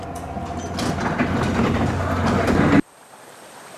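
Electric garage door opener running after its wall keypad is pressed: a steady motor hum with the door rolling up along its tracks, growing louder, then cut off suddenly about three seconds in.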